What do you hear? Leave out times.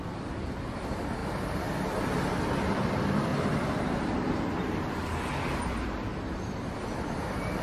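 Old saloon car driving.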